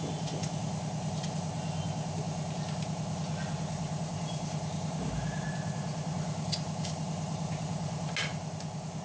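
Steady motor hum, with one sharp click of a knife against a ceramic plate near the end.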